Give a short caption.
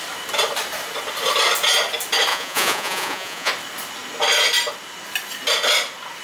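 Irregular clatter and clinks of kitchen utensils and dishes while a bowl of ramen is assembled: a metal noodle strainer is shaken out, and chopsticks knock against a ceramic bowl.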